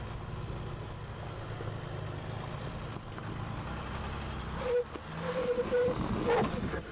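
A Jeep Wrangler EcoDiesel's 3.0-litre V6 turbodiesel works under load as the Jeep crawls through a deep rut. The drone is steady at first, then gets rougher and louder about five seconds in as the tyres spin in the dirt.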